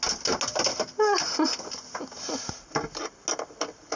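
Irregular clicks and light rattles of multimeter probe leads and battery cables being handled at a boat's battery box, with one short falling tone about a second in.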